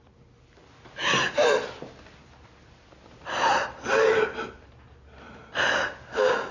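A person gasping: three double breaths, about two seconds apart.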